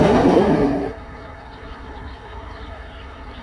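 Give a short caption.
Train's multi-chime air horn sounding a long, a short and a long blast.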